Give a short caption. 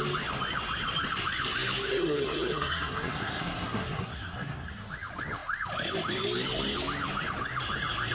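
Police motorcycle siren on a fast, rapidly repeating warble, over the steady rumble of the motorcycle's engine.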